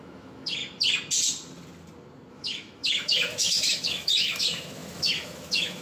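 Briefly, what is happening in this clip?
A flock of budgerigars chirping in quick, irregular bursts of short high calls.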